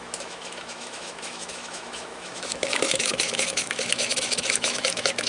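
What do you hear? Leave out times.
Black paint being stirred briskly in a graduated mixing cup, the stirrer scraping and clicking rapidly against the cup's sides. A few light taps come first.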